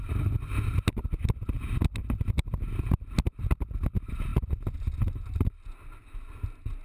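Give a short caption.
Wind buffeting the board-mounted microphone and sand hissing under a sandboard ridden head-first down a dune.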